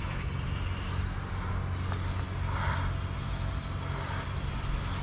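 High steady whine of the UMX A-10 Thunderbolt II's twin 30 mm electric ducted fans in flight, with the pitch stepping up about a second in.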